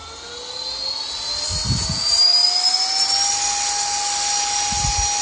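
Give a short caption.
Baseus 5000Pa handheld cordless vacuum switched on.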